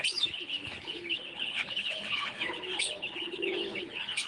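Domestic pigeons cooing, a low warbling coo that is strongest near the end, over a constant high twittering of small birds.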